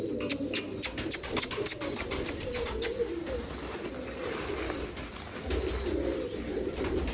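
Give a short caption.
Flock of domestic pigeons cooing steadily.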